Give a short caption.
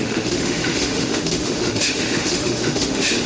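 Milking parlour machinery running.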